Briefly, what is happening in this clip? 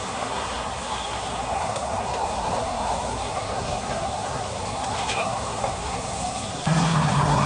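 A flock of gulls calling from the shore.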